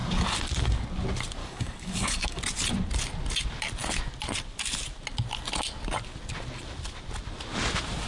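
Ponies' hooves splashing and sloshing through a shallow pond, heard as many irregular sharp splashes and clicks, with a low wind rumble near the start.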